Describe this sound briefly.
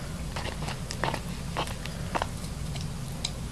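Rhinoceros iguana biting and chewing food from a bowl: a series of short, crisp crunches at irregular intervals.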